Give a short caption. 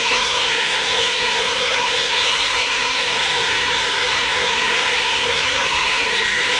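A GEPRC Mark 4 FPV quadcopter's brushless motors and propellers whining in flight, heard from the drone's onboard camera. The whine holds a steady pitch with small dips and rises as the throttle changes.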